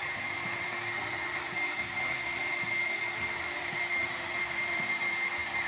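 Havells handheld hair dryer running steadily, a rush of air with a thin steady whine over it.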